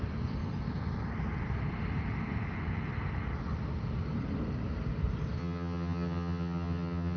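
Steady outdoor rumble of wind buffeting the microphone mixed with distant vehicle traffic, swelling for a few seconds about half a second in.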